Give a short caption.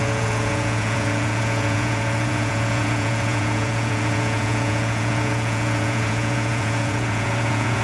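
Caterpillar 3208 V8 diesel of a digger derrick truck running steadily while the hydraulic boom is worked.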